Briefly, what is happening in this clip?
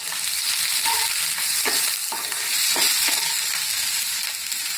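Chopped onion, green chilli and capsicum sizzling in hot oil in a nonstick kadhai, stirred with a wooden spatula that scrapes and knocks against the pan at irregular moments over the steady hiss.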